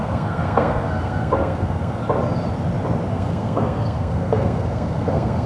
撒固兒步道, Hualien City - In the woods
In the woods, Chicken sounds, Construction of the sound, Aircraft sound, The frogs chirp
Zoom H2n MS+XY +Sptial Audio
Hualien City, Hualien County, Taiwan, 14 December, ~10:00